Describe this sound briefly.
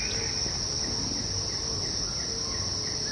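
Steady high-pitched insect drone.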